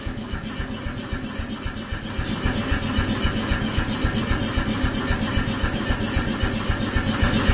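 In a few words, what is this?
wire brush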